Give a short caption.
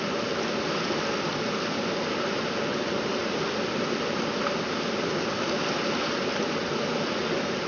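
Rushing water of a river running high and fast over rocks, a steady roar-like hiss with no breaks.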